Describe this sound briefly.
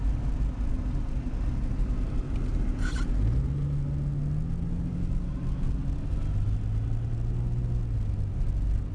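Car engine and road rumble heard from inside the cabin while driving on snow-packed streets.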